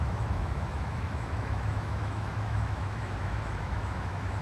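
Wind buffeting the phone's microphone: a steady low rumble with a hiss above it, and a faint high tick repeating about twice a second.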